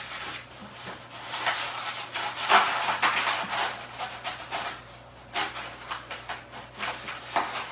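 Brown kraft paper rolled by hand into a tight scroll, rustling and crinkling in quick uneven bursts, loudest about halfway through.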